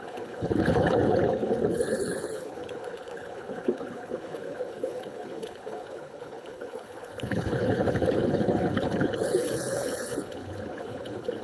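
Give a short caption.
Scuba diver breathing underwater through a regulator.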